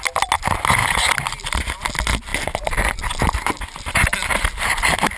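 Wheeled dryland dog-sled cart rattling and jolting over a rough dirt track, a dense run of irregular knocks and clatters with low bumps.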